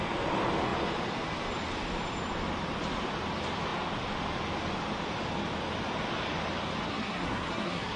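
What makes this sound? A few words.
jet engine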